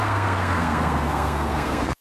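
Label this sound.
car engine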